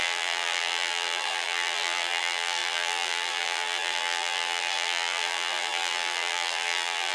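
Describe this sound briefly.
Steady, even rushing hiss that does not change.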